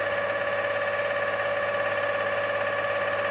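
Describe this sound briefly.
P14 hydraulic pump on a coiled tubing unit's wet kit running under pressure while its neutral position is set: a constant whine made of several steady high tones over a mechanical hum.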